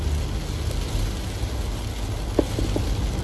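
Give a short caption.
Steady low rumble of a vehicle driving on a wet road, heard from inside the cabin, with rain on the windscreen.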